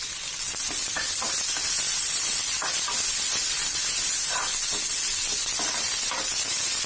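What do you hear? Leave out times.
Chopped onions sizzling in hot oil with cumin seeds in a steel pan, with a steady hiss. Several short scrapes of a steel ladle against the pan as the onions are stirred.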